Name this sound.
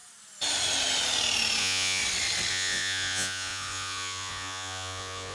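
angle grinder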